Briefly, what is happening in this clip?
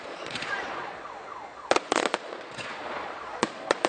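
Aerial fireworks bursting overhead.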